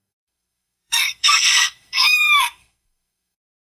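A rooster crowing once, a cock-a-doodle-doo about two seconds long starting about a second in: two short notes and then a longer, wavering final note.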